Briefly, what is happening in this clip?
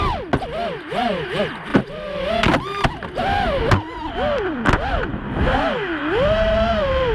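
FPV racing quadcopter's Rebel 2206 2600KV brushless motors whining, the pitch swooping up and down again and again as the throttle is worked through the turns, with several sharp knocks along the way.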